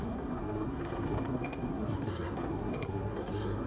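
A stills camera's short autofocus double beep followed by a brief shutter release, twice in a row, over a steady low background hum.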